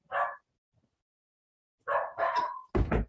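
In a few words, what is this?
dog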